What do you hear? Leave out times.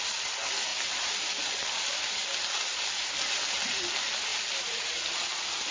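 Sprouted pulses sizzling loudly in hot oil in a frying pan.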